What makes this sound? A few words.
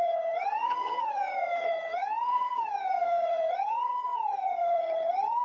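siren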